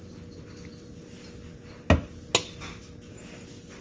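A metal spoon clinks twice, about half a second apart, a little past halfway, then once more softly, as yogurt is spooned into glass cups. A faint steady hum sits underneath.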